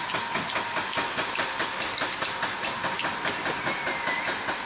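Machinery running steadily at the bridge works, with sharp clicks or knocks coming about three times a second over a faint steady whine.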